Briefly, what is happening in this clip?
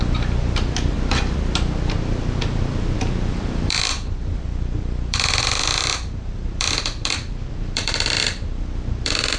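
Piston ring compressor being ratcheted tight around a piston's rings. There are a few light clicks.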